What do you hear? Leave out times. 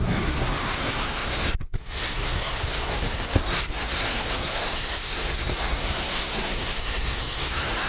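Strong wind buffeting the microphone over choppy lake water.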